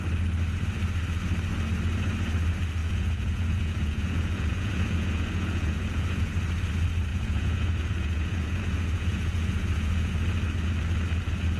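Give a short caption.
Helicopter rotor and engine running steadily in flight, a loud, unbroken low drone picked up by the camera on board.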